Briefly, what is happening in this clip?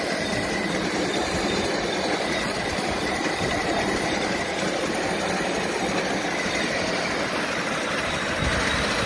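A 5-inch gauge live-steam B1 locomotive running along miniature railway track, a steady high squeal and hiss over its running noise.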